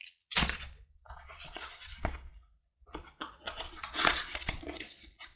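Small cardboard box being handled and opened by hand: a knock early on, then scattered scrapes and rustles, turning to denser crinkling of cardboard flaps and plastic packaging in the second half.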